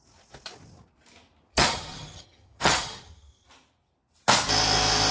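A pneumatic framing nailer fires twice, about a second apart: two sharp cracks as nails are driven into the pine framing boards. Near the end, a loud, steady motor drone sets in. This is the air compressor feeding the nailer, starting up and running.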